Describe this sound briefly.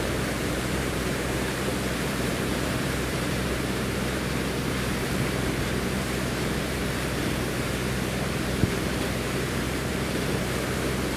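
Riverboat's engine droning steadily under a constant rush of wind and water, with a few faint clicks.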